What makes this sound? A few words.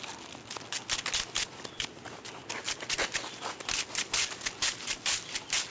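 footsteps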